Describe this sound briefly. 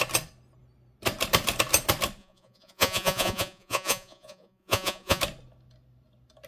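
1925 AEG Mignon 4 index typewriter being typed on: quick runs of sharp mechanical clacks as its keys are pressed and the type cylinder strikes the paper, coming in irregular clusters with short pauses between.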